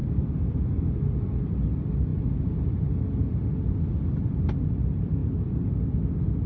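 Steady cabin noise inside an Airbus A320 on approach: a loud rumble of engines and airflow heard from a window seat over the wing, with a faint steady hum. One sharp click sounds a little past halfway through.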